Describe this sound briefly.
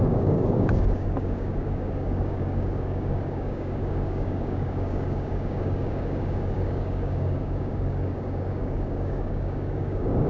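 Cabin road noise of a Lexus RX 450h hybrid SUV driving at speed: a steady low rumble of tyres on the road.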